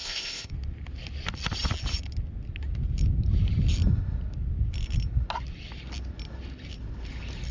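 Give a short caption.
Small spinning reel (Ryobi Smurfs 500) being cranked, its gears and line roller whirring in short irregular spells as line is wound in against a bent ultralight rod.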